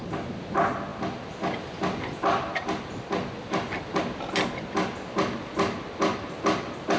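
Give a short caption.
Hammer driving nails into wooden board siding.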